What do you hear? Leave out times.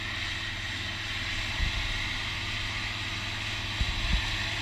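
County 1454 four-wheel-drive tractor's diesel engine working steadily under load as it pulls a four-furrow reversible plough through the soil.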